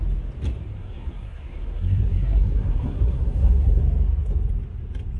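Engine and road rumble of a moving vehicle heard from inside the cabin, steady and deep, with a short sharp click about half a second in.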